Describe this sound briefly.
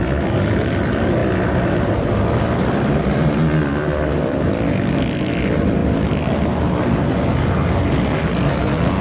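Several motocross dirt-bike engines revving on a race track, a continuous buzzing mix whose pitch rises and falls as the riders accelerate and ease off.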